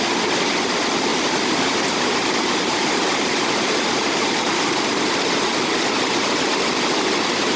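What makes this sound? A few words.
river rapids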